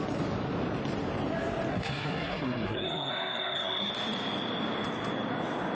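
Noise of a floorball game in play: voices and the general clatter of the game, with a few sharp knocks, and a steady high tone held for about the last three seconds.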